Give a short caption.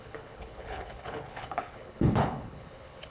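Light clicks and taps of small craft pieces and tools being handled.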